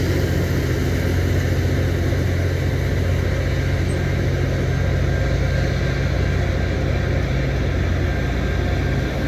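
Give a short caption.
LORAM rail grinder train rolling past close by: the steel wheels of its tank cars and passenger car running on the rails make a loud, steady rumble over a low drone.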